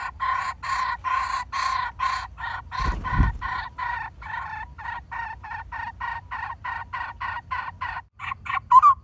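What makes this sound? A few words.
barbet chick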